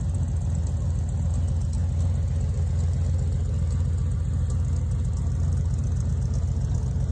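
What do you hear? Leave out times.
1974 Ford F100's 360 V8 engine idling steadily.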